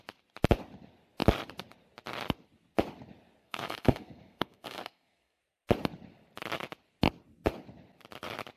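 Consumer firework battery (cake) firing: a rapid, irregular run of sharp bangs from shells bursting overhead, one to three a second, with a brief pause a little past halfway.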